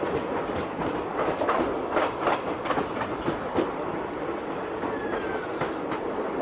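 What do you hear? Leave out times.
Passenger train coach running along the track with a steady rushing noise, its wheels clacking over rail joints.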